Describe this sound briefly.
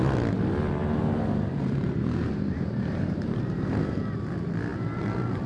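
Dirt bike engines revving and running on an enduro track, with the pitch rising and falling as the throttles open and close.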